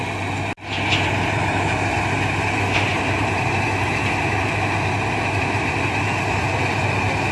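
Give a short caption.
Combine harvester working in a rice crop: engine and threshing mechanism running steadily with a low hum and a high whine.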